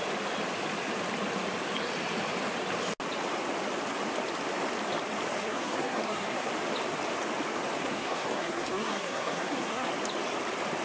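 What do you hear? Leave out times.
River water rushing steadily over rocks, a continuous even hiss, with two very brief dropouts.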